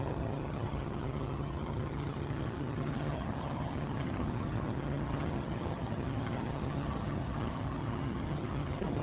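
Steady rumble of an idling truck engine with outdoor road noise, broken by a single sharp knock near the end.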